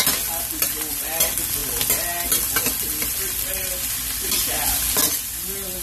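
Metal spoon stirring and scraping chopped onions and green peppers around a stainless steel pot as they sauté, with a steady sizzle and sharp clinks of the spoon against the pot every second or so.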